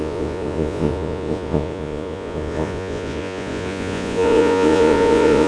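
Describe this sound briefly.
Horn of an ALCO WDG3a diesel locomotive sounding two blasts of several notes at once.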